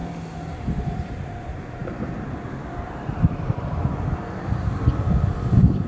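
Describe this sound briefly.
Wind gusting and rumbling on the microphone outdoors, over a faint steady hum of distant traffic or machinery.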